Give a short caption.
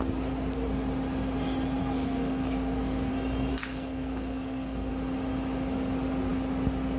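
Steady machine hum with one constant tone, like a fan or air conditioner running, with a couple of faint clicks of hand tools against the splitter.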